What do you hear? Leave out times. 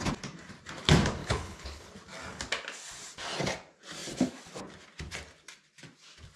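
Cardboard shipping box being opened and unpacked by hand: flaps and cardboard rustling and scraping with irregular knocks, a couple of them louder.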